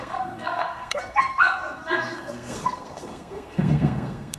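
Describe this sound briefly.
A dog barking and yipping in repeated excited bursts while running an agility course, with short calls from its handler and a few knocks.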